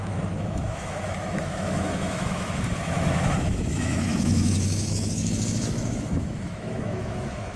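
A 1949 Ford F-1 pickup's 239 cubic-inch flathead V8 runs as the truck drives past. The engine note grows louder as it approaches and peaks about four and a half seconds in with a rush of hiss as it goes by, then fades as the truck pulls away.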